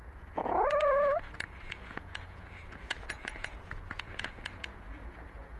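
A cat meows once, loud and close to the microphone, the call rising in pitch and lasting under a second. After it come a dozen or so sharp, irregular clicks over the next few seconds.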